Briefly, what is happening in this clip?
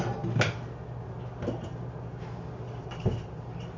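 Dishes clattering on a kitchen counter: a plate set down.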